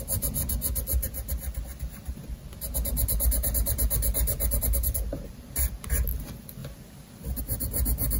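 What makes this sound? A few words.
colored pencil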